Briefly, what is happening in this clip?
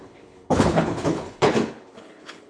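Cardboard box and packing being handled as a large RC monster truck is lifted out, a run of scraping and knocking sounds.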